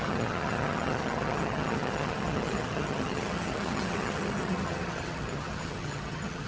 Beside the railway track, Hot weather, Train traveling through, Traffic Sound
Zoom H6 MS+ Rode NT4